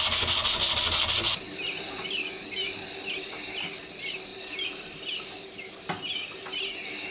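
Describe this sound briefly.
Hand abrasive work on an antique knife's metal parts.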